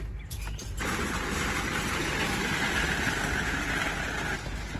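Empty metal shopping trolleys rolling over paving stones, a steady rattle that starts about a second in and stops suddenly near the end. A single sharp knock comes at the very start.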